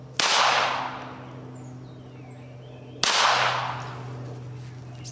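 Two shots from a .22 LR pistol firing Federal Premium Gold Medal Target rounds, about three seconds apart. Each crack trails off in a long echo.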